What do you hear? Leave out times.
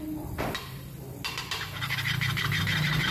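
A spoonful of butter sizzling and crackling as it melts in a hot aluminium wok, with a metal spoon scraping and rubbing it across the bottom of the pan.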